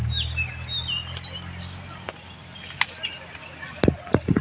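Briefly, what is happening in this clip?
Outdoor field ambience: small birds chirping repeatedly.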